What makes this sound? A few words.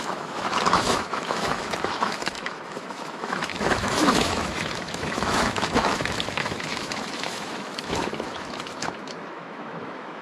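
footsteps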